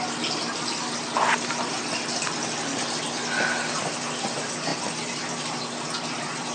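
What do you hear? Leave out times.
Newborn puppies nursing on their mother, their faint suckling sounds over a steady hiss.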